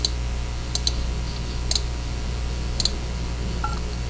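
Computer mouse clicking: a few quick pairs of clicks, like double-clicks, over a low steady hum.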